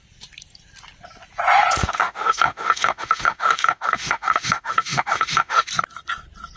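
A stone pestle (nora) grinding dried red chillies on a stone grinding slab (shil): stone scraping on stone in quick, rhythmic strokes that start about one and a half seconds in.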